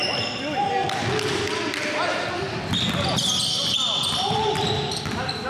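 Basketball bouncing on a hardwood gym floor, with rubber-soled sneakers squeaking on the court in short, high-pitched squeaks several times over.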